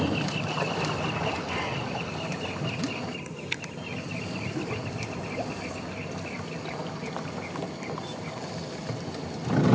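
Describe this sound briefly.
Steady low rumble and hiss of a boat on the river.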